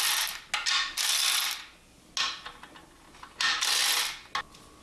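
Hand ratchet wrench clicking in about four short bursts as bolts on a BMW N54 engine block's bed plate are loosened.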